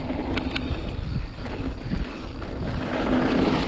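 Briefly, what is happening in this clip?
Mountain bike descending a dirt trail: wind buffeting the microphone and tyres rumbling over the dirt, with frequent knocks and rattles from the bike over bumps.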